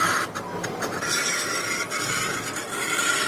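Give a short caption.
Manual lathe turning the rim of a large spoked gear blank, the cutting tool scraping steadily along the metal. The noise breaks off briefly a few times.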